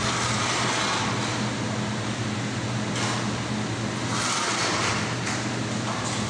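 Two broad scraping swishes from floor tiling work, one about half a second in and a louder one just past the middle, over a steady low hum.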